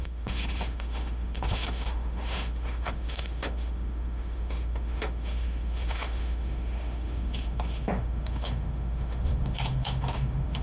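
Small plastic toy figures clicking and tapping as they are picked up and set on a plastic toy seesaw, in scattered light knocks over a low steady hum.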